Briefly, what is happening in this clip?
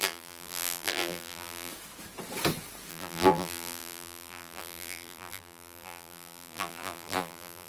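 Dozuki, a Japanese pull saw, cutting a wooden block by hand, roughing out the bulk of the waste.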